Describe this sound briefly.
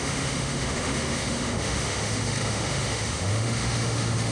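Fountain water falling and splashing steadily into its basin.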